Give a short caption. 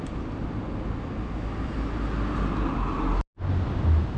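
Street ambience of road traffic running steadily, with wind buffeting the microphone.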